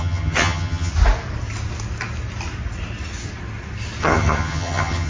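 Crockery clinking and knocking on a wooden table: three sharp clinks, the loudest about a second in with a dull knock under it, and another past the middle, with smaller ticks between. A steady low hum of room noise runs underneath.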